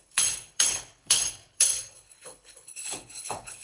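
Hammer blows on a wall, knocking through the hole for an air conditioner's refrigerant pipe. Four hard, ringing strikes land about half a second apart, followed by a run of lighter, quicker knocks.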